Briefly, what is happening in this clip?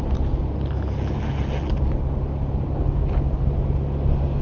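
Wind buffeting the microphone over a steady low hum.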